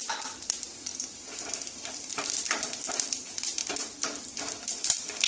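Whole spices (cumin seeds, cardamom, cinnamon and cloves) sizzling in hot vegetable oil with many small crackles, as they are tempered. A wooden spatula stirs through them in the pan in the second half.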